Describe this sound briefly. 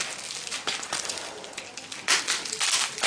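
Plastic bubble wrap and packing tape crinkling and tearing as a wrapped bundle is opened by hand. It comes in irregular crackly bursts.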